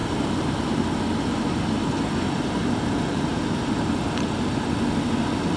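Steady room noise: an even low hum with hiss and no distinct events.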